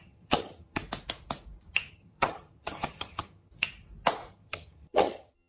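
Finger snaps: about fifteen quick, sharp snaps in an uneven rhythm, ending with a longer swish a little over four and a half seconds in.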